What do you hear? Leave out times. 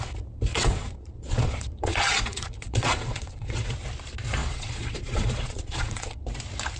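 A spoon stirring a thick salad of chopped apples and canned fruit in cream in a large metal pot, with irregular scrapes and knocks against the pot.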